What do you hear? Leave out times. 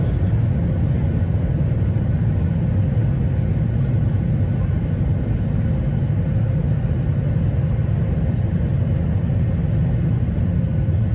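Boeing 737-800's CFM56-7B engines at takeoff thrust, heard inside the cabin over the wing: a loud, steady rumble with a faint steady whine on top, running on through liftoff and the initial climb.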